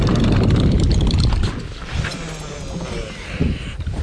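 Wind rumbling on the microphone over choppy water. It eases off about one and a half seconds in, leaving quieter lapping water and a single sharp click near the end.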